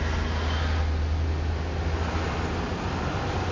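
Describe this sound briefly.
Truck engine and road noise heard from inside the cab while driving.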